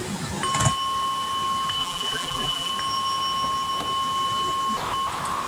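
A bell struck faintly about half a second in, ringing with two steady tones, one low and one higher, for about four and a half seconds.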